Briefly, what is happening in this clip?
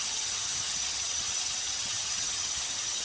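Electric motor-driven brass wire wheel running with a steady high whine while it brushes rust off the knurled steel chuck of a vintage Miller Falls hand drill.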